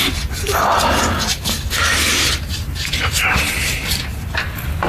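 Plastic cap of a Toyota 4Runner's cartridge oil filter housing being unscrewed by a gloved hand: soft scraping and rubbing of the threads and glove, with a few faint clicks. A short hissing burst at the very start.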